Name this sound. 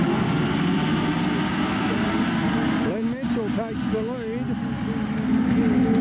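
race car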